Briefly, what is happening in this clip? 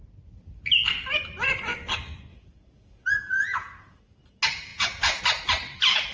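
Indian ringneck parakeet calling.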